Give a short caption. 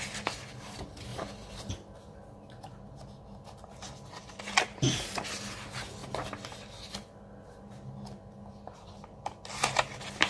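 Paper pages of a printed cross-stitch chart being handled and turned.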